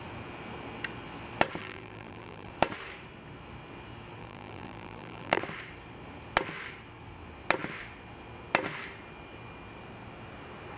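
Large chopper knife blade chopping down through a thin wooden stick laid on a 2x4, cutting pieces off and biting into the board below: a light tap, then six sharp chops at uneven spacing.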